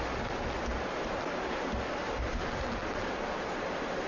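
Steady low hiss of room noise picked up by a handheld camera's microphone, with a few soft low bumps from the camera being held and moved.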